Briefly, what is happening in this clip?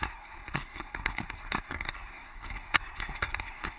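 Mountain bike ridden downhill on a dirt trail: tyres rolling over packed dirt and loose gravel, with frequent sharp rattles and knocks as the bike jolts over bumps. A low wind rumble sits on the camera microphone.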